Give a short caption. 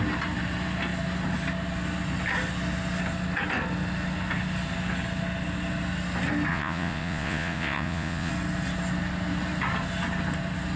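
Kobelco SK200 hydraulic excavator at work: its diesel engine runs steadily.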